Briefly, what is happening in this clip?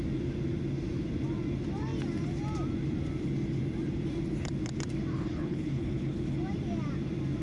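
Steady low drone of a jet airliner's cabin in flight, engine and airflow noise with an unchanging hum underneath.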